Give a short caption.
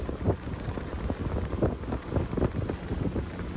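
Boat motor running with a steady low hum, overlaid by irregular gusts of wind buffeting the microphone.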